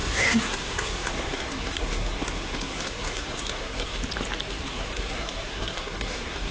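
Kitten lapping from a ceramic mug with its head inside it, heard close up as a stream of small, irregular wet clicks and licks. One brief louder sound about half a second in.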